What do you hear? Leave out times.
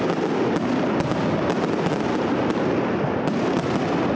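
Professional aerial fireworks display: firework shells bursting in a dense, loud barrage of bangs in quick succession, with no letup.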